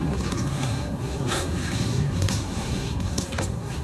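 Rapala fillet knife sliding through a fresh coho salmon's flesh along the backbone, with a few faint crackles as the blade passes over the rib bones.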